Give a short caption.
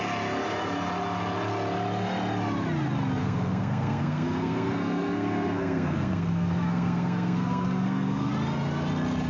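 Engine of a lifted mud truck on tall mud tires revving up and down repeatedly as it pushes through muddy water, its pitch dipping and climbing several times.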